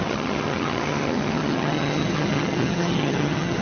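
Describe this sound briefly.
City street traffic noise.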